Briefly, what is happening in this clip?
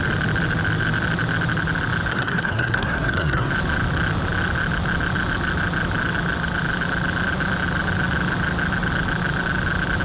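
WLtoys V303 Seeker quadcopter's motors and propellers whining steadily in flight, picked up close by its onboard camera.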